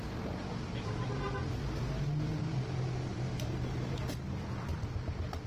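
Plastic retaining clips of an Audi A4 door panel snapping into the door as the panel is pressed back on: a handful of sharp clicks in the second half, over a steady low hum.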